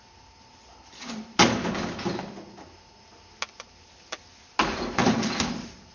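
Two loud bangs with rattling, each lasting about a second, about three seconds apart, with a few faint clicks between.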